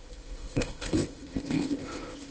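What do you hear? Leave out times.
Scattered light clicks and knocks from handling a circuit board with a finned aluminium heatsink as it is turned over and set down on a wooden workbench.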